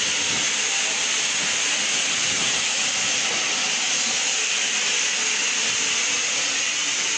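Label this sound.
steam locomotive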